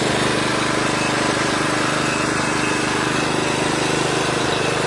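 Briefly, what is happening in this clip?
Craftsman riding lawn mower's engine running steadily as the mower drives across grass.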